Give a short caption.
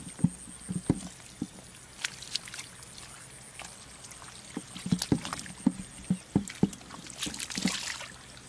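Hands and bare feet sloshing and squelching in shallow muddy water, with scattered small splashes and clicks.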